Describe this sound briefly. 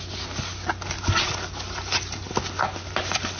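Clear plastic packaging bag and foam wrapping sheet rustling and crinkling in the hands as a handbag is unwrapped, in faint, scattered crackles and soft taps.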